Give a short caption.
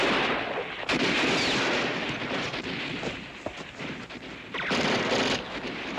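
Sustained machine-gun and small-arms fire in dense, rapid volleys.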